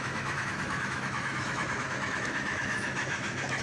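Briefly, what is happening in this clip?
Steam-locomotive exhaust chuffing from a model locomotive's Tsunami sound decoder, played through its small onboard speaker.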